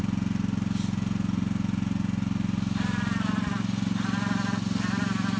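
Wheel Horse garden tractor's engine running steadily under load while it pulls a mouldboard plough through garden soil.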